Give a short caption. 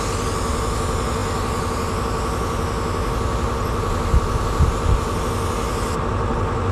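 Paint spray gun hissing as it sprays.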